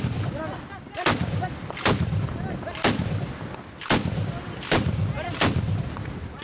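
Tripod-mounted, belt-fed heavy machine gun firing single shots, about one a second, nine in all, each loud crack trailing off in a low boom.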